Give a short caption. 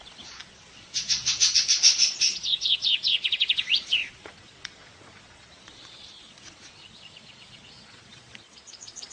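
Young budgerigars calling: several bursts of rapid, trilled chirping, with a few single sharp chirps in between.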